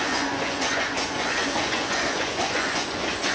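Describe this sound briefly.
Suburban electric multiple unit trains running past, their steel wheels clattering steadily over rail joints and points with a continuous rolling rumble.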